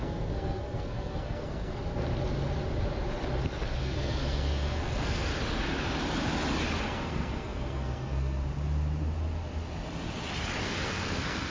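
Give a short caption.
Wind buffeting the microphone while cycling through city traffic on rain-wet streets.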